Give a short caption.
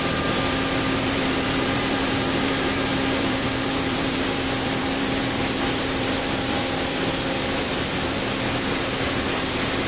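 Daewoo Puma 2000SY CNC turning center running with a steady mechanical hum and hiss and a constant low tone.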